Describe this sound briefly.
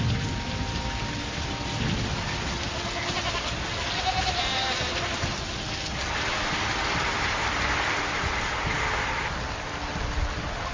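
Steady rain falling and splashing.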